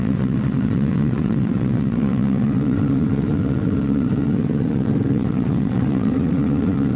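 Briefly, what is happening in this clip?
Motorcycle engine running at low road speed heard from the bike itself.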